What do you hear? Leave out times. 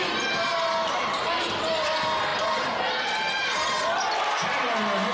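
Basketball dribbled on a hardwood gym floor during live play, over a steady din of crowd voices and shouts in a large gym.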